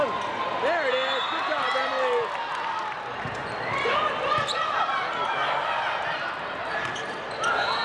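Indoor volleyball rally echoing in a large hall: players shouting calls and the ball being struck several times, over a steady background of crowd and court noise.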